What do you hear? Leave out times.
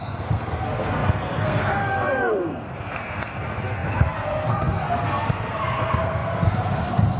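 Indoor basketball game: a ball bouncing on the hardwood court and sneakers squeaking in short bursts, over the chatter of players and spectators, all echoing in a large gym.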